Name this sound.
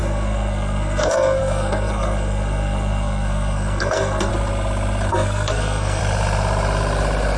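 excavator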